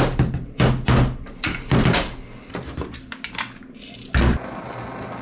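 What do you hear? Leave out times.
Cordless drill-driver spinning a hex bit in a screw on an RC car chassis.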